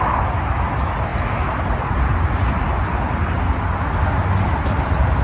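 Steady wind rumble and hiss buffeting the microphone outdoors, strongest in the low end, with no distinct events.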